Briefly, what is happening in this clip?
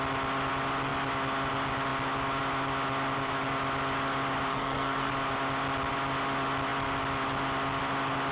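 A small vehicle's motor runs loudly and steadily at speed, its drone creeping slowly up in pitch as the vehicle gathers speed, over a hiss of wind and road noise.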